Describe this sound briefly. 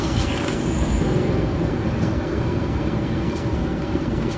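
Handling noise: fishing line and cast-iron weight plates being rubbed and moved over a styrofoam board, with a few short scrapes.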